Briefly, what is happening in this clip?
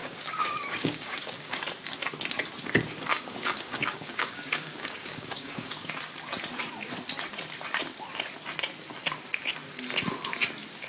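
Kittens chewing raw meat from steel bowls: faint, quick, wet clicks and smacks of biting and chewing, kept up throughout.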